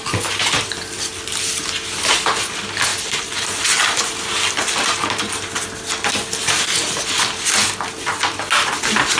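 Paper instruction booklets and cardboard craft-box pieces being handled, giving scattered light rustles and taps over a faint steady hum.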